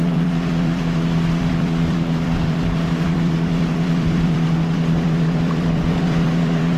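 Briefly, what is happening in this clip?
Outboard motor driving a dugout canoe at speed, a steady engine drone over the rush of water and wind.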